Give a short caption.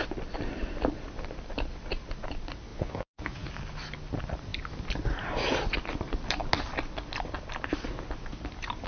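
Close-miked eating of soft cream cake: wet chewing and many small mouth clicks.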